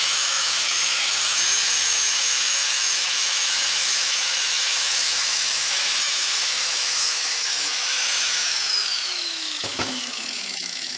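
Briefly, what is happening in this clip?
Electric angle grinder with a flap disc grinding the steel edge of a lawn mower blade to sharpen it, its motor whining steadily.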